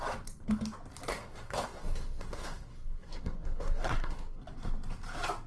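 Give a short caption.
Cardboard and foil pack wrappers being torn open and crinkled as Upper Deck hockey card blaster boxes and packs are opened by hand, in irregular sharp rips and rustles.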